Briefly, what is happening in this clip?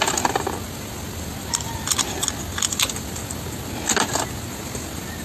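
Small metal planetary-gear parts of a Bosch GSR 12-2 drill gearbox clinking as they are picked out of a plastic tub and fitted into the gear housing.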